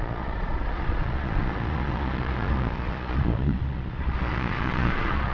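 A lorry driving on the road: steady rumble of the drive with road and wind noise, and a rushing hiss that swells up about four seconds in.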